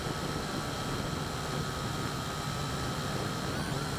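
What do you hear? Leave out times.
Quadcopter drone's electric motors and propellers whining steadily, heard close up from the drone's own onboard camera. The pitch dips or wobbles briefly a few times as the motor speeds change.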